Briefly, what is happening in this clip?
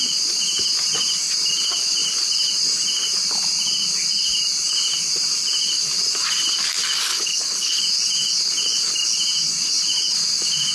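Night insects.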